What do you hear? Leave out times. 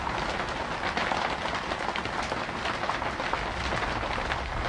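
Steady rainfall.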